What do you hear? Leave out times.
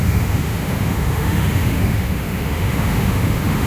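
Fan and Mortar Geysers erupting: a steady roar of water and steam jetting from the vents, heavy in low rumble.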